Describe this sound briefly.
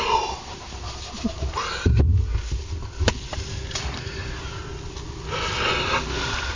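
A bow shot at a deer.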